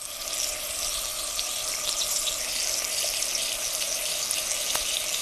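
A steady rush of running water that swells in over the first half second, then holds at an even level.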